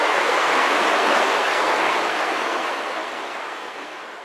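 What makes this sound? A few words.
water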